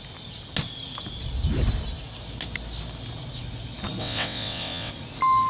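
A log and a split stick being laid on a small twig campfire: several sharp snaps or clicks and a soft low handling thud about one and a half seconds in. Near the end comes a short beep-like tone, and a faint steady high tone sits in the background.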